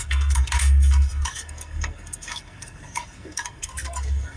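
Irregular small clicks and taps of plastic and metal parts being handled and seated by hand inside an opened BenQ projector's chassis. A dull low rumble comes about a second in and again near the end.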